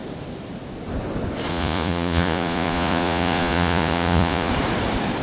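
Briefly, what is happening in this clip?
Surf breaking on a sandy beach in rough sea.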